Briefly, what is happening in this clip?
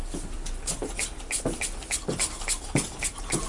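Small clicks, taps and rustles of skincare bottles and a cardboard box being handled on a table, scattered irregularly throughout.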